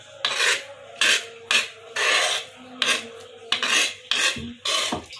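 Metal spoon scraping ground chili-and-spice paste across a stone mortar (cobek), in a run of short scraping strokes, nearly two a second.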